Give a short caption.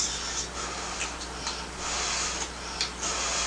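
Soft, irregular clicks and smacks of someone eating mung bean porridge with utensils, over a steady low electrical hum.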